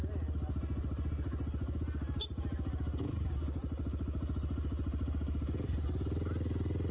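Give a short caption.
Hyper X250 dirt bike engine running steadily at low, even revs, its firing pulses close and regular.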